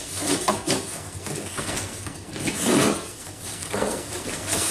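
A small cardboard box being cut and opened by hand: cardboard flaps and packing scraping and rustling in uneven bursts, the loudest about three seconds in.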